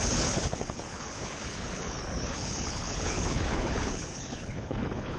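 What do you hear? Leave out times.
Wind buffeting the microphone of a skydiver's body-worn camera during a parachute descent: a loud, steady rush with a high hiss.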